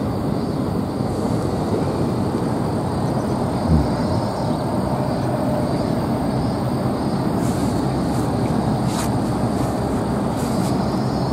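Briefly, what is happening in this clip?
Insects chirring steadily in summer vegetation.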